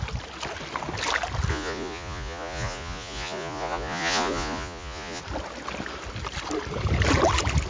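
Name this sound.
kayak paddle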